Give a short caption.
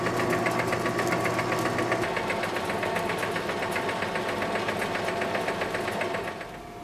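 Metal lathe running under power with a steady hum and a fast, even rattle.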